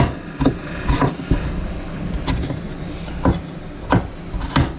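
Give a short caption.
Kitchen knife chopping peeled garlic cloves on a plastic cutting board.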